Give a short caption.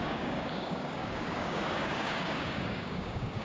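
Small sea waves breaking and washing up a shell-strewn sandy shore, with wind rumbling on the microphone.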